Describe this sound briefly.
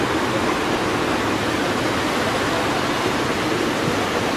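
Waterfall water rushing down over rocks: a steady, even rush with no breaks.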